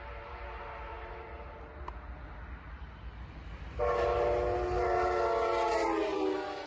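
Horn of an Amtrak passenger locomotive in North Carolina livery (train 76, the Piedmont), sounding as the train approaches at speed: one blast that ends about one and a half seconds in, then a much louder blast from about three and a half seconds in that drops in pitch as the locomotive passes, over the low rumble of the train.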